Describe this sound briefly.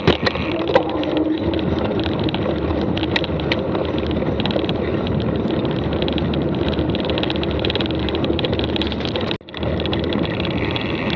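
Mountain bike being ridden.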